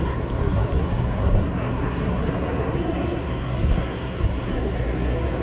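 Steady low outdoor rumble with a faint steady machine hum, and a few soft bumps.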